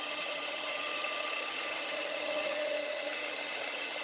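A CNC router's 6 kW air-cooled spindle running at speed and routing a slot through a wood board: a steady high whine of several tones over a constant hiss. It stays even, with no pauses or changes in speed.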